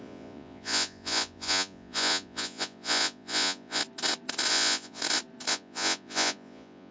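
MIG wire-feed welder welding up a crack in a steel truck frame in short stitches: about a dozen separate bursts of arc crackle, most a fraction of a second long, with one longer run of about half a second near the middle.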